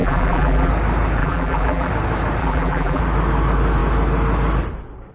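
The 2009 GMC Sierra 2500HD's Duramax V8 turbodiesel running steadily, then shutting off about four and a half seconds in, its sound dying away within half a second.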